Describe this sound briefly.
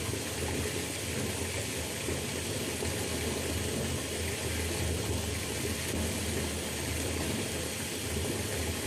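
Water from a bath tap pouring steadily into a filling bathtub.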